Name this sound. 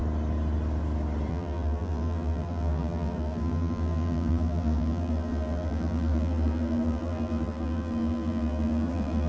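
combine engine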